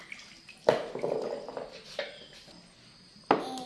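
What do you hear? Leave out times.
Small green apricots being washed by hand in a metal basin of water.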